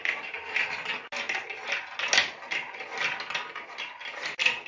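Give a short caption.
Marbles rolling down a plastic marble-run track of spiral funnels, block chutes and wavy slopes.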